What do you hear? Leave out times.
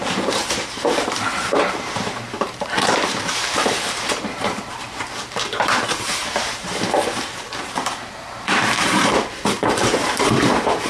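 Cardboard box being opened and handled.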